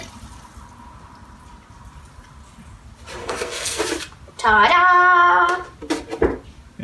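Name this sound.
pouring water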